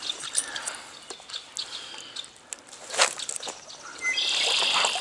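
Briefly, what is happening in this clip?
Water splashing and trickling, with scattered clicks, as a hooked brook trout is brought in and handled at the stream's edge.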